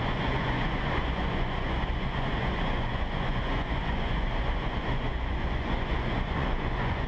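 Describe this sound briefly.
Steady loud rush of air blasting up through an indoor vertical wind tunnel's flight chamber, buffeting the microphone, with a constant low hum underneath.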